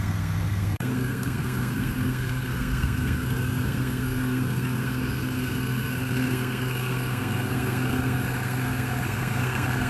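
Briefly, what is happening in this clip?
Model railway locomotives running on the layout's track.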